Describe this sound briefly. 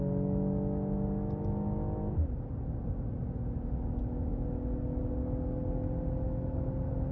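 Mercedes-AMG GLE 53's 3.0-litre inline-six accelerating hard at full throttle, heard from inside the cabin.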